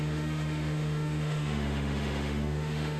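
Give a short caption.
Ventrac 4500Z tractor's engine running steadily under load, with a rough scraping hiss over it as its front toothed rotor attachment grinds into the gravel drive.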